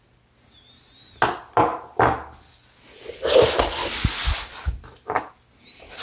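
A cloth roll-up pouch of spade drill bits handled on a wooden workbench: three sharp knocks, then a longer rustling with several more knocks as the pouch is slid across and unrolled, and another rustle near the end.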